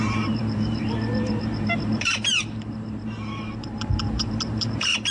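Parrots squawking: a pair of shrill screeches about halfway through, then a quick run of short chirps and more loud screeches near the end.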